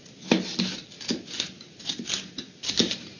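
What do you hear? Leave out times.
Chef's knife chopping vegetables on a plastic cutting board.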